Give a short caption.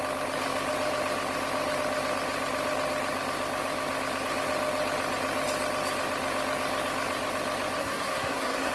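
Cummins 5.9 L inline-six diesel running steadily on an engine stand during its break-in run-in after a rebuild, with no change in speed.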